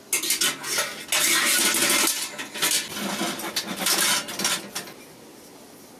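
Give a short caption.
Metal clinking and clattering from a small portable sheet-metal wood stove as its folding legs are set and its stove pipe is fitted, with stretches of scraping.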